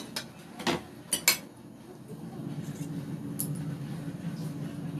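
Metal spoon clinking against a metal mixing bowl of puffed rice, about five quick sharp clinks in the first second and a half.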